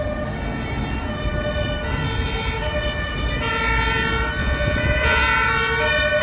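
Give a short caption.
Two-tone German emergency sirens (Martinshorn) on a convoy of Red Cross ambulances and rescue trucks, each alternating high and low notes, several sirens overlapping out of step, with engines and tyres rumbling under them.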